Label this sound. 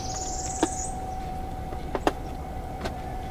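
electric motor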